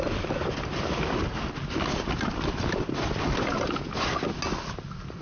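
Irregular knocks and rustling, with a sharp click a little before four and a half seconds in.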